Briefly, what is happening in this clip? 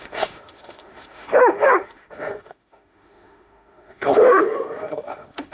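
A dog barking in short loud bursts.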